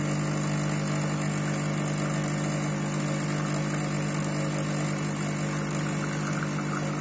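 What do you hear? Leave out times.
ECM Puristika espresso machine's pump humming steadily as it pulls a shot of espresso into the glass.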